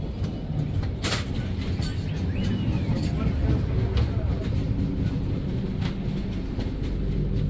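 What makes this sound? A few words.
train coach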